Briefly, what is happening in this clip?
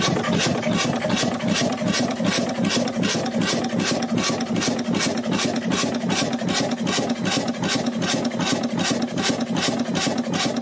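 Deutz MIH-322 single-cylinder four-stroke horizontal diesel engine running steadily at slow speed.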